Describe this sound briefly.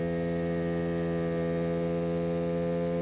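Mosquito Air ultralight helicopter in flight, heard on board: its engine and rotor running at a steady, constant speed, a steady hum.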